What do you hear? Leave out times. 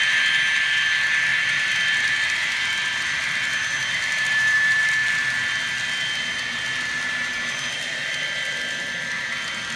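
Sound-equipped Intermountain N scale Burlington Northern SD40-2 model locomotive running with its freight train, playing its diesel engine sound through its small onboard speaker with a steady high whine.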